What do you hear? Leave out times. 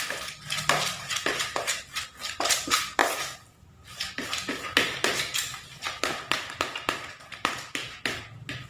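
Hands mashing and kneading a crumbly fish-meat bait mix in a plastic bowl: rapid scratching and clicking of fingers against the bowl.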